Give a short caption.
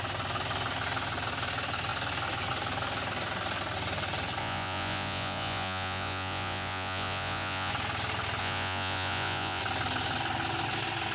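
Brand-new John Deere tractor's diesel engine running steadily, with an even, fast firing rhythm.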